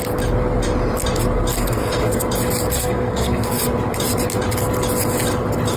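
Origami paper crinkling and rustling faintly as it is folded and creased by hand, in scattered small crackles over a faint steady hum.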